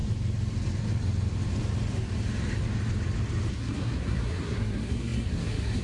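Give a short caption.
BNSF freight train's diesel locomotive horn sounding three blasts.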